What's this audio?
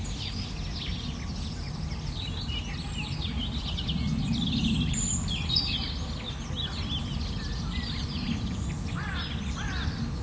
amb - outdoor birds crows
ambience, ambiance, ambient, soundscape, nature, galiza, field-recording, crows, outdoor, birds